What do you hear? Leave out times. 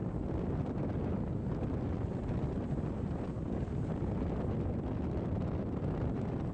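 Loud, steady wind buffeting the microphone, a low rumbling rush.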